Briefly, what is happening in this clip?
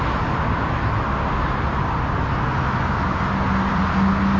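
Car driving on a road: steady road and engine noise.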